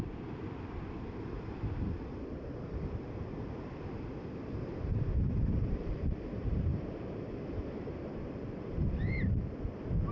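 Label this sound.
wind noise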